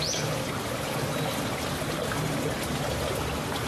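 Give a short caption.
Steady outdoor background hiss, with a few short bird chirps scattered through it.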